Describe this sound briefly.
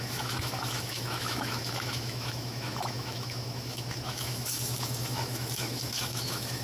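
Two dogs wading through a shallow, muddy swamp creek: scattered soft splashes, squelches and clicks of paws in water and mud, over a faint steady hiss.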